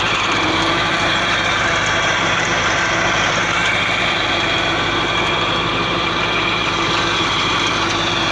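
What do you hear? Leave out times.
MTZ-80L tractor's four-cylinder diesel engine running steadily under load while it drives a BTZ 1.8 rotary tiller through the soil.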